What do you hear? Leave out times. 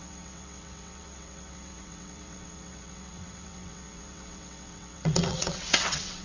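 Steady electrical mains hum in the meeting's audio system.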